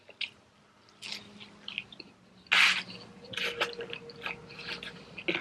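Close-miked chewing of a mouthful of pepperoni pizza: scattered wet lip smacks and mouth clicks, with one louder smacking burst about three seconds in.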